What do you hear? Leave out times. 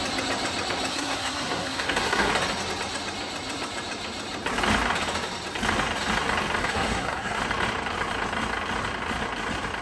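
Leyland 285 tractor's turbocharged six-cylinder diesel engine cranking and running on ether.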